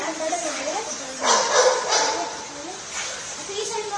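Indistinct voices close by, with a louder, sharper sound that breaks in about one and a half seconds in and lasts under a second.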